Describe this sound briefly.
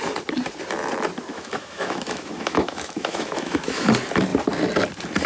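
Cardboard and plastic toy packaging being handled and worked at.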